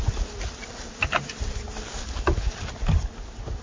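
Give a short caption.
Honeybees buzzing around the open hives, agitated and defensive ("angry") because no smoke is being used, with a few light knocks scattered through.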